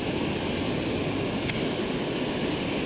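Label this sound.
waterfall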